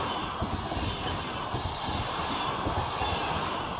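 Passenger coaches of a train running through a station without stopping: a steady rumble and rush of wheels on rail.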